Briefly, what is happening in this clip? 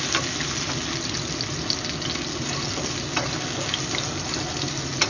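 Garlic sizzling in hot oil in a wok, a steady frying hiss with now and then a click of the wooden spatula against the pan.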